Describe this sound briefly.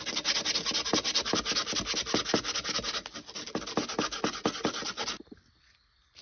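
Sandpaper rubbed by hand over a die-cast metal toy tractor casting in quick back-and-forth scraping strokes.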